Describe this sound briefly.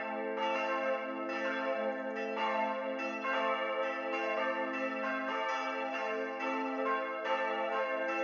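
Church bells of St. Johann Baptist in Mooshausen pealing.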